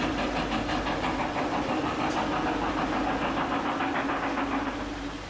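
Railway locomotive running with a rapid, even beat over a steady tone, fading away about four and a half seconds in.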